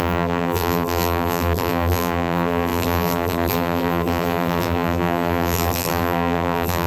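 A cat biting and pawing at a small toy, giving faint scattered clicks and scratches over a steady background hiss.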